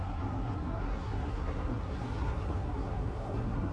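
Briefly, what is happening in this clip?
Sailboat under way with its engine running: a steady low drone and rumble, with the rush of water along the hull over it.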